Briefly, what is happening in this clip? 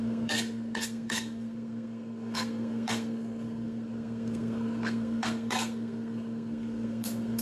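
Metal cutlery clinking and scraping against a plate in sharp, irregular strikes, over a steady low hum.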